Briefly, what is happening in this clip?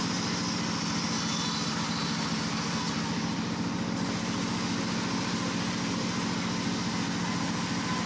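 Stationary single-cylinder diesel engine running steadily, belt-driving a sawmill band saw, with the saw's steady hiss on top.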